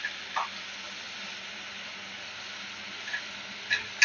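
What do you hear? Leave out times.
Plastic toys knocking and clicking together as they are handled on a hard tiled floor, in scattered groups of light taps.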